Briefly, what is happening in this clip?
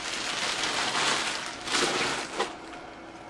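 Granulated corn cob tumbling media pouring from a plastic bag into a tumbler bowl: a steady dry hiss of grains with many small ticks and the bag crinkling.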